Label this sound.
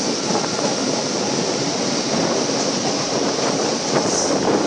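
train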